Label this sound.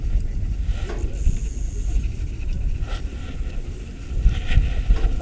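wind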